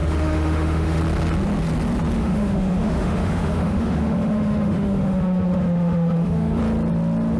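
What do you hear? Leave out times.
A 2007 Corvette C6 Z06's 7.0-litre V8 heard from inside the cabin, driven at part throttle on a warm-up lap, its pitch rising and falling with throttle lifts and gear changes.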